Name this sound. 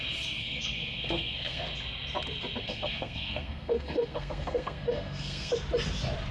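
chicken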